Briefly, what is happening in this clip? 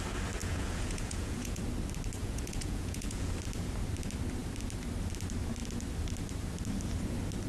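Long fingernails tapping and clicking on a plastic mascara tube.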